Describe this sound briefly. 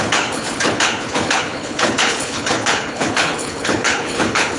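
Wire straightening and cutting machine running, steel wire drawn off the coil and through its straightening rollers, with a steady, fast, even rhythm of knocks.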